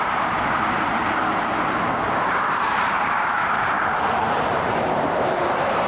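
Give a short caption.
Steady traffic on a dual carriageway: cars and lorries passing at speed, mostly tyre noise on asphalt, swelling gently as each vehicle goes by.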